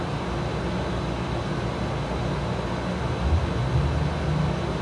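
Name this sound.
background noise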